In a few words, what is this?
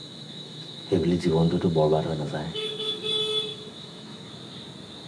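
vehicle horn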